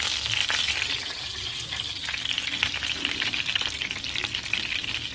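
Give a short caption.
Chicken drumsticks frying in hot oil in a nonstick pan.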